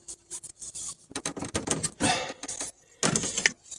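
Teflon (PTFE) thread tape being pulled off its roll and wrapped around the threads of a plastic drain fitting: a run of irregular scratchy, rustling pulls with short pauses between them.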